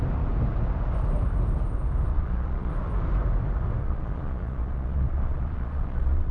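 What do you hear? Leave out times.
Steady rumble of a car driving along a road: engine and tyre noise.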